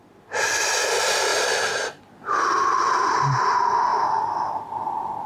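A deep breath close to the microphone: a breath in of about a second and a half, a short pause, then a longer breath out that fades away. The breath out carries a whistling note that slowly drops in pitch.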